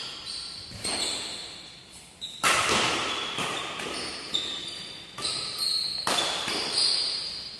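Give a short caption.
Badminton rackets striking a shuttlecock in a doubles rally.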